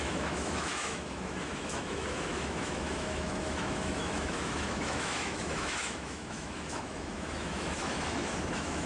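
2M62U two-section diesel locomotive moving slowly under power, its two-stroke diesel engines running with a steady low rumble, over the noise of wheels on rail as it backs onto a passenger train.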